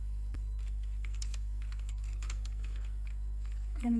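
Computer keyboard keys clicking as a command is typed, a quick run of keystrokes starting about a second in, over a steady low hum.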